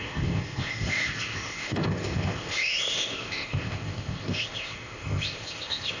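Electric radio-controlled two-wheel-drive cars racing on a carpet track: motors whining up and down in pitch as the cars accelerate and brake, tyres squealing, and a few sharp knocks, the loudest about one and a half seconds in and near the end.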